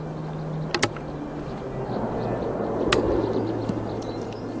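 Rolling echo of a gunshot coming back off the mountainsides, swelling and fading over a couple of seconds, with a few sharp clicks and a low steady hum underneath.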